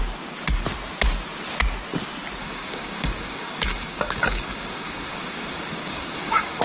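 A wooden baton striking the spine of a knife driven into a log, splitting it for kindling: sharp wooden knocks, four about every half second, two more a little after three seconds, a few lighter ones around four and a half seconds, and a last one near the end.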